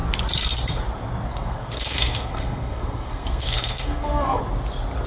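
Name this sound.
ratchet wrench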